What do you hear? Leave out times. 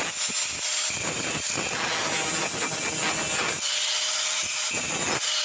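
Angle grinder running with its abrasive disc biting into steel angle iron. A steady motor whine runs under harsh grinding noise that rises and falls as the disc is pressed on and eased off.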